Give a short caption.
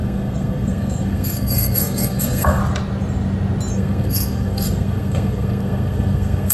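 Knife and fork clinking against a plastic cutting board and a plate while a hot dog is sliced.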